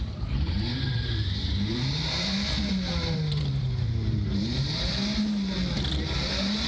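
Car engine revved up and down over and over, its pitch climbing and falling about once a second, with a high hiss coming and going above it.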